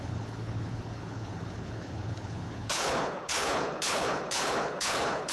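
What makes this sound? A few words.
handgun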